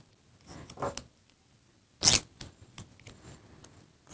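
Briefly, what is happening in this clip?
Duct tape being torn into short strips by hand.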